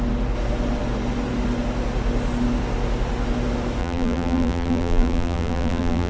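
Steady low hum with an even hiss behind it, unchanging throughout: constant background noise of the kind a running fan or an open microphone makes.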